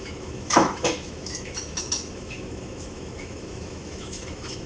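Table noise of a meal: a few faint clicks and taps of plates and cutlery, with two louder knocks about a second in.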